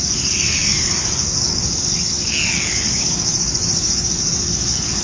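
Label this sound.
insects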